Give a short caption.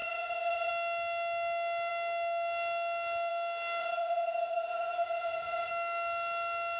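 Federal Signal STH-10 electromechanical tornado siren sounding loud and clear, holding one steady pitch with no rise or fall.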